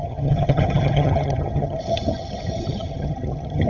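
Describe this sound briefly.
A scuba diver breathing through a regulator, heard underwater.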